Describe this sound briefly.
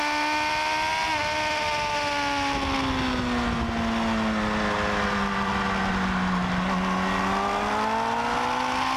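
Kawasaki ZX-10R's inline-four engine heard onboard at track speed.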